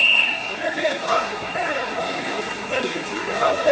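A short referee's whistle blast about a quarter second in, then spectators and coaches calling out across a large echoing gym as the wrestlers scramble.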